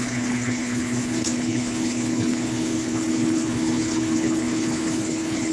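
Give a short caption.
Steady mechanical hum and hiss, with a low drone of two steady tones.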